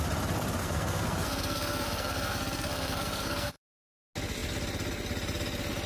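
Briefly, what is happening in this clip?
Small gasoline engine running steadily, the kind that drives a site concrete mixer.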